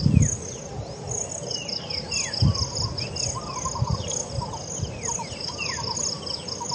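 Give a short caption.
Forest insects chirping in rapid pulsed trains over a steady high-pitched drone.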